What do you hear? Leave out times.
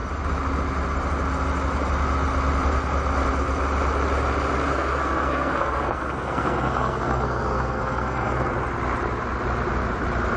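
Tractor engines running steadily as tractors, a Zetor among them, drive past one after another on a gravel road.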